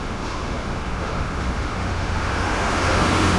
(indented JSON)
{
  "title": "Cianjhen District, Kaohsiung - Traffic Noise",
  "date": "2012-04-05 14:24:00",
  "description": "Traffic Noise+Department store audio, Sony PCM D50",
  "latitude": "22.61",
  "longitude": "120.30",
  "altitude": "3",
  "timezone": "Asia/Taipei"
}